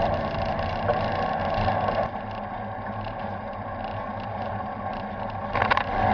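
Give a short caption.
Wind buffeting a bicycle-mounted camera's microphone, with tyre and road noise, as a road bike rides along.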